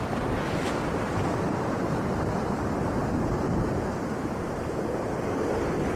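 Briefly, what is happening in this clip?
Sea waves washing and wind rushing in a steady noisy wash.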